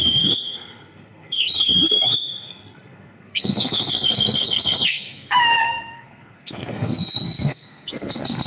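Shrill whistles blown by pigeon fliers, about six in a row. Each drops from a high start and then holds one pitch, and two are long, with a fast warbling trill. A shorter, lower call comes about halfway through. Whistling like this is how pigeon keepers keep their flock circling in the air.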